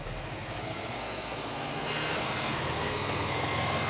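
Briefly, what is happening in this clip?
Subaru Impreza WRX STi's turbocharged flat-four boxer engine idling.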